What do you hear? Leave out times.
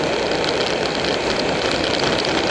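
Buell 1125R motorcycle's V-twin engine running at a steady cruise, mixed with wind and road noise on a bike-mounted camera.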